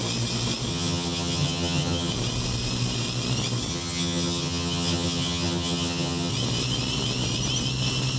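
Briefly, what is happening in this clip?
Electric motors and propellers of a homemade quadcopter, heard through the phone strapped to its frame: a steady, loud hum with a high whine above it, the pitch wavering a little throughout.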